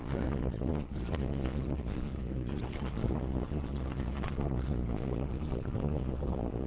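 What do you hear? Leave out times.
Wind buffeting the microphone of a full-suspension Berria Mako mountain bike's rider during a fast descent of rocky singletrack, with the bike rattling and knocking over stones at many irregular moments.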